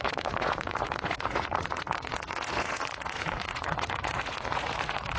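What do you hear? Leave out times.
Pickup truck tyres rolling over a strip of bubble wrap, popping the bubbles in a dense, continuous crackle.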